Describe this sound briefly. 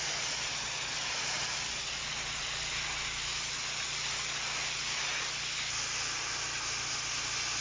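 Pressure washer spraying a jet of water onto paving.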